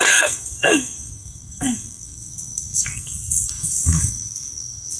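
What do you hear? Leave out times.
A person coughing in a few short bursts.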